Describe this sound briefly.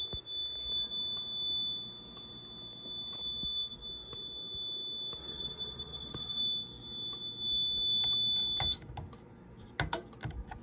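Fire alarm on a Fire-Lite MS-4424B system sounding after a smoke detector is tripped.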